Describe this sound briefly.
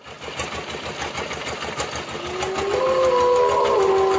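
Small boat's engine running steadily with a fast, even chugging.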